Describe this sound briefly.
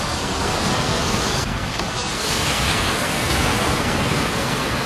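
Sea surf washing onto a shingle beach.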